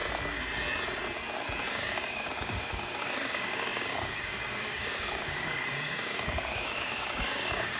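Electric hand mixer running steadily with a motor whine, its beaters churning cream cheese batter in a stainless steel bowl as an egg is beaten in.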